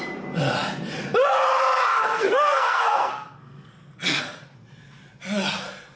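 A man groaning and gasping, out of breath: two drawn-out strained cries that rise and fall in pitch in the middle, then two sharp breaths.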